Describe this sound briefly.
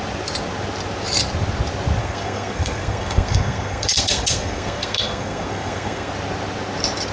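Small metallic clicks and taps of a key working in a stainless steel handcuff lock.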